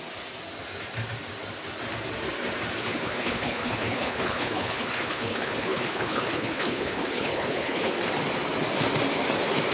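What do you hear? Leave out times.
Märklin H0 model freight train of Ommi51 open wagons rolling over metal track, a steady rolling clatter of small wheels on the rails that grows louder as the train runs close past.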